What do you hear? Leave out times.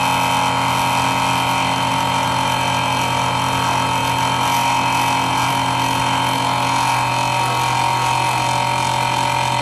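Milling machine running steadily.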